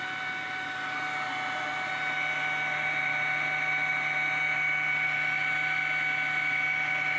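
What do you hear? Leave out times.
Electric inline duct fan of a homemade ice-chest air conditioner running.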